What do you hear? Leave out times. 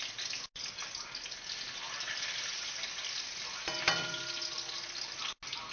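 Oil sizzling steadily in a metal kadhai as cumin seeds and green chillies fry for a tempering.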